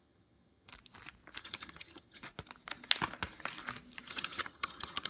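Clear plastic sleeve holding a pair of baby socks crinkling as it is handled, with irregular crackles starting about a second in.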